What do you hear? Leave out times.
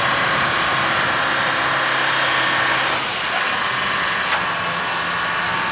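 Royal Hudson steam locomotive No. 2860 standing with steam up, giving a loud, steady hiss and rumble.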